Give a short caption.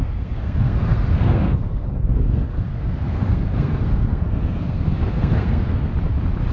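Wind buffeting the microphone of a moving action camera while skiing, with the hiss and scrape of skis on chalky, tracked snow.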